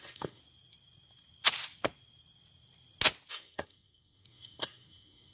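A person knocking and scuffing at the forest floor in a handful of sharp, scattered strikes, trying to provoke termite soldiers into their alarm drumming. The termites do not answer, so no rain-like rattling follows. Night insects keep up a steady high chirring behind it.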